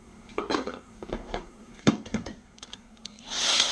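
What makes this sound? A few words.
electric drill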